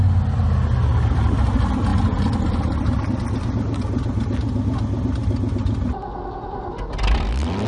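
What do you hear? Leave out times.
V8 tractor engine revving up and down as the tractor accelerates along a road, its note rising and falling repeatedly.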